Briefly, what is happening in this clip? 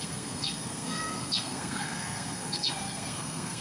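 Birds chirping in short, sharp calls over and over, with lower, gliding calls among them.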